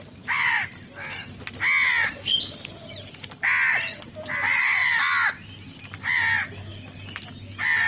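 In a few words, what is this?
crow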